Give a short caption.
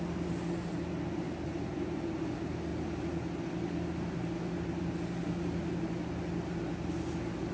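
A steady machine hum, like a room fan or air conditioner running.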